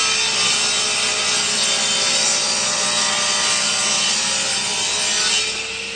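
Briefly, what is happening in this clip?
Parkside PTK 2000 D3 table saw ripping a long board lengthwise: the blade cutting wood with a loud, steady noise while the motor note wavers as the board is fed.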